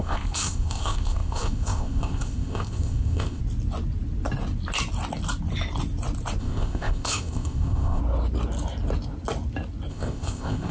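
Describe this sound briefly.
A person chewing and crunching mouthfuls of chicken fried rice.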